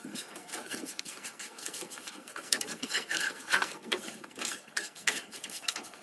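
Roof tiles clinking and clattering against each other as they are handled and knocked loose, a rapid, irregular run of sharp clicks and knocks.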